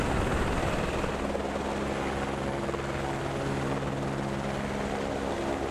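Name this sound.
helicopter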